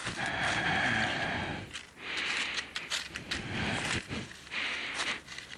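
Breathing close to a microphone fixed on a face shield: soft in-and-out breaths about every two seconds. Dry leaves and twigs crackle between them.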